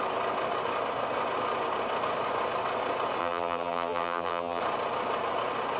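Farm tractor's diesel engine idling steadily while the tractor stands still with its rotary tiller raised.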